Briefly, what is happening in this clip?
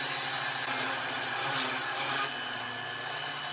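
A 1/2-inch drill bit in the horizontal chuck of a motor-driven bench machine boring through pine blocks: a steady motor hum under the scraping of the bit cutting wood.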